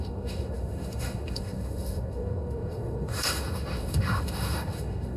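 A single sharp knock about halfway through, struck at a wooden fence post, followed by a few softer knocks and scuffs over a steady low outdoor background.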